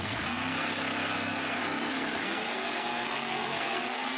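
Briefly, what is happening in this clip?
Two drag-racing cars launching side by side and accelerating hard down the strip.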